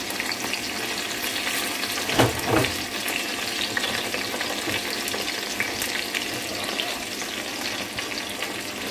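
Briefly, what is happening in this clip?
Batter-coated chicken pieces deep-frying in a metal kadai, the oil sizzling and crackling steadily now that the pieces are browned and done. A few short knocks of a metal slotted spatula come as pieces are lifted out of the oil.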